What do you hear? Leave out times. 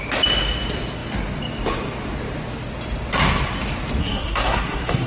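Badminton rackets striking shuttlecocks in rallies.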